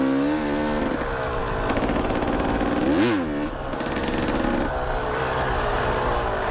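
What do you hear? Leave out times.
Enduro motorcycle engine running under way on an off-road trail, its revs rising and falling with the throttle.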